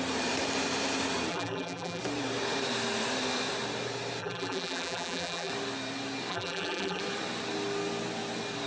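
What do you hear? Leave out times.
Sharp Twin Energy upright vacuum cleaner running on carpet: a steady motor hum and airflow rush whose pitch wavers up and down repeatedly as the load changes with the nozzle being pushed back and forth.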